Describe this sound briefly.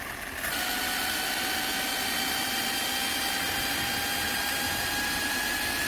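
Electric RC car driving on asphalt.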